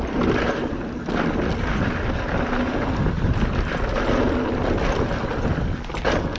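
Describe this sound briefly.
Mountain coaster sled running down its rail: a steady rumble of wheels on the track mixed with wind on the microphone.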